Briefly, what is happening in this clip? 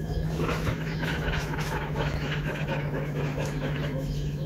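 A small dog moving close by on a tiled floor: faint dog sounds with light, quick clicks over a steady low hum.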